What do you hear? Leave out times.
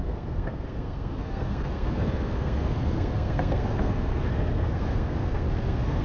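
Wind buffeting a helmet-mounted camera's microphone over the rumble of an electric skateboard's rubber wheels on rough, cracked asphalt.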